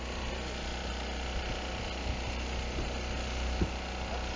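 Fishing boat's engine running steadily, a low, even hum with a rapid knocking beat.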